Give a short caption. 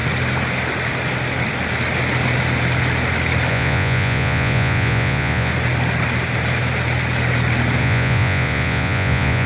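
Shallow creek water rippling and rushing over a rock ledge, a steady wash of water noise.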